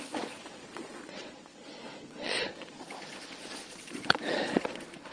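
A person breathing hard after exertion, with a loud breath or sniff about two and a half seconds in. A few sharp clicks and some rustling come near the end.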